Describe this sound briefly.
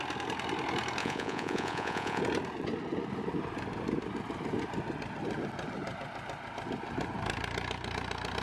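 Belarus MTZ 552 tractor's four-cylinder diesel engine running as the tractor drives past.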